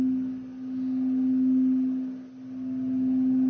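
Frosted quartz crystal singing bowl sounding one steady, sustained tone as a striker is rubbed around its rim, the volume swelling and dipping in slow waves about every two seconds.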